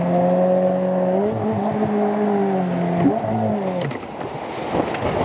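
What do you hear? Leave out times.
Outboard motor of a PVC water-jet boat revving up and down over and over, its pitch climbing and dropping in short swells.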